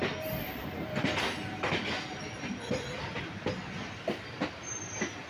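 Steel train wheels clicking and knocking over rail joints and points under a rumbling run, heard from aboard a moving train. The knocks come about once or twice a second and grow fainter near the end.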